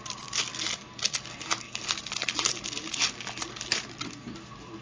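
Foil wrapper of a 2008 Topps Chrome baseball card pack crinkling as it is torn open by hand, a quick run of crackles that thins out near the end.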